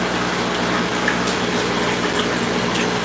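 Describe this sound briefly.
Steady bubbling of an air-driven aquarium sponge filter over a low, steady hum.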